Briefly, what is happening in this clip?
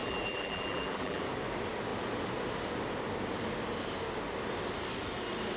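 R40 subway cars rolling slowly past the platform: a steady loud rumble of steel wheels on rail, with high wheel squeals that come and go several times.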